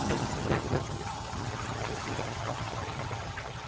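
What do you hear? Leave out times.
Water splashing and sloshing around a car that has been driven into a lake.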